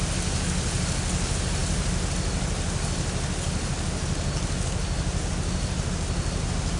stromboli, ginostra, solar power station - autunm evening
autunm evening, ginostra, stromboli. hum of a solar power station, wind.